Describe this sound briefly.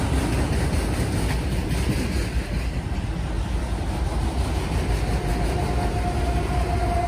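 Freight train of autorack cars rolling past close by: a steady, heavy rumble of wheels on rail that grows a little louder.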